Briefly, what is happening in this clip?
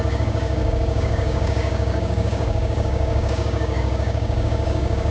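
Motorcycle engine running loud at a steady speed.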